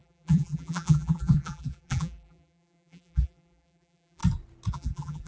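Typing on a computer keyboard: a run of quick keystrokes, a pause with a few single taps, then more typing near the end.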